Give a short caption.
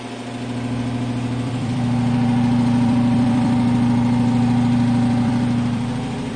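Dayton blower exhaust fan behind an older Penn Zephyr ceiling grille, running with a loud, steady low hum.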